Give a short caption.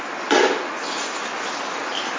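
Glass kitchenware knocking on a stone countertop.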